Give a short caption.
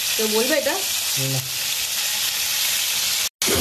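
Pointed gourd (potol) pieces cooking in milk and oil in a pan, sizzling steadily as the milk cooks down and thickens.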